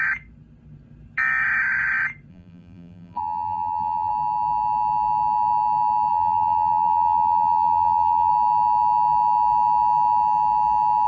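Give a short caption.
Emergency Alert System transmission on FM radio.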